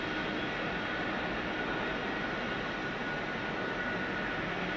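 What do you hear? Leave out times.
Two Aurizon banker diesel locomotives pushing at the rear of a loaded coal train up a steep grade, their engines working hard in a steady drone with a high whine, fading slowly as they move away.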